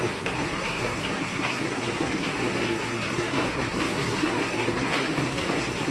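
Box folder-gluer machine running steadily, its belts and rubber pressure wheels carrying flat printed carton blanks through: a continuous mechanical clatter over a steady hum, with faint light ticking.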